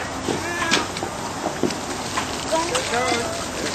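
Indistinct voices of people talking, in short snatches, over a steady hissing, crackling background noise.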